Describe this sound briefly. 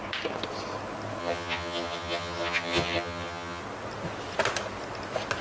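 Paper and a gift-wrapped cardboard box being handled: scattered light taps, clicks and rustles, one at a time, over a faint low hum.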